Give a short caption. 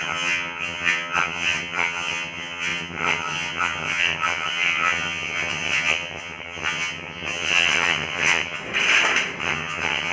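Scissors snipping through folded newspaper, with the paper crackling and rustling as it is cut and handled.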